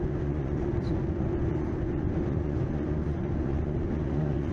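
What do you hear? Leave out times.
Steady drone of a moving car heard from inside the cabin: engine and tyre noise with a constant low hum and a rush of air.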